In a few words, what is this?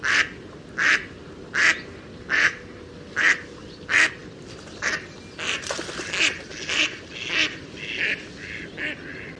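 duck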